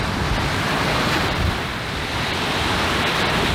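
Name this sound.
ocean waves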